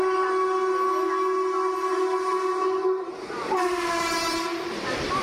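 WCAM-3 electric locomotive's horn sounding as the train runs through the station without stopping. It gives one long blast of about three seconds, then after a short break a second, shorter blast. The rumble of the passing train rises near the end.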